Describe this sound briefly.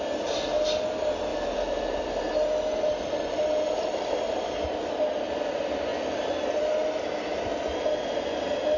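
Radio-controlled model hydraulic excavator and dump truck running: a steady motor and hydraulic-pump whine, its pitch repeatedly rising and falling as the machines work.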